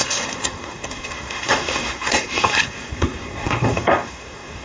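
Light clicks and paper rustles as a planner page is handled and a sticker pressed on, with two sharper clicks a little before halfway.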